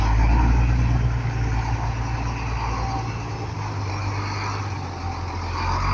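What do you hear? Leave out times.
International dump truck's diesel engine running as the truck moves off and pulls around.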